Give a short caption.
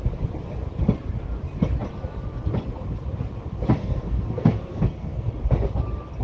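Wheels of the 02834 Howrah–Ahmedabad SF Special passenger train clacking over the track as it runs, heard from a coach's open doorway.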